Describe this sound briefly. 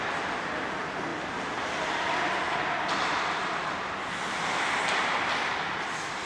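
Ice hockey practice on the rink: a steady hiss of skates and arena noise with scattered sharp clacks of sticks and pucks.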